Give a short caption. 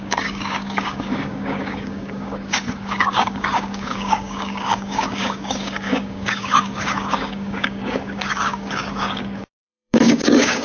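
Freezer frost being scraped, with small crackling, scratching ticks over a steady hum.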